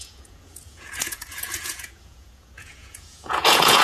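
Handling noise: rustling as glass-bead necklaces are picked up and moved, soft about a second in and louder from about three and a half seconds.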